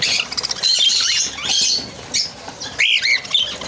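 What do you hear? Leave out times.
A flock of caged budgerigars chattering and warbling in dense stretches of high chirps, with quieter lulls between, and wings fluttering now and then.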